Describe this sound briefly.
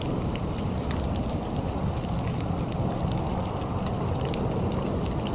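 Light rain: scattered drops ticking over a steady low rumble.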